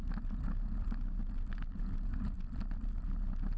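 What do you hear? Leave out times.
Steady wind rush buffeting the microphone of a camera mounted on a moving road bike, mixed with the hum of tyres on tarmac and a few faint ticks.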